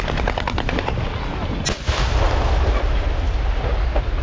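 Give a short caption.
Aerial fireworks going off: sharp bangs of shells bursting.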